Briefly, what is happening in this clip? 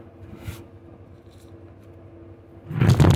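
Handling noise of a phone being picked up.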